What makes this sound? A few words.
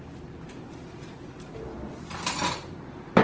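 water tap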